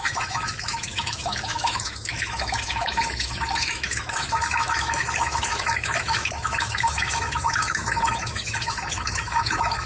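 Tap water running into cupped hands and splashing and dripping into a steel sink, steady throughout and cut off abruptly near the end.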